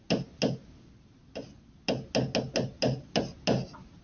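A stylus tapping on a touchscreen, with a sharp click at each pen stroke as a handwritten formula is written. There are two clicks at first, a single one, then a quicker run of about eight clicks, some four or five a second.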